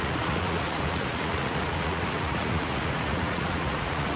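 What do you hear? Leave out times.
Mountain stream water rushing steadily, a loud even roar with no break or change.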